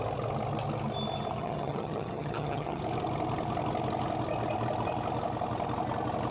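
GMC pickup truck's engine running steadily at low revs, a little louder in the second half. A single sharp click sounds a bit before the middle.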